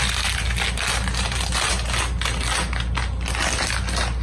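Plastic wrapper crinkling and rustling as an ice cream bar is unwrapped by hand, a quick irregular run of crackles that stops near the end.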